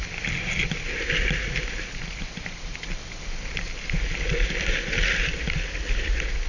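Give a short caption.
Skis carving over groomed snow, a scraping swish that swells with each turn, over a low wind rumble on the microphone.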